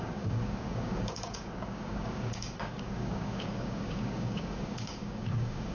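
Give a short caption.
Sparse clicks of a computer mouse and keyboard, several coming in quick pairs like double-clicks, over a low steady hum.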